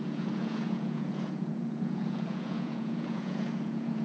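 Wind buffeting the microphone over shallow water lapping around the waders, with a steady low hum underneath and a few soft swishes of water.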